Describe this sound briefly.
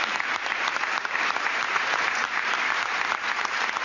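Large audience applauding: dense, steady clapping that carries on without a break.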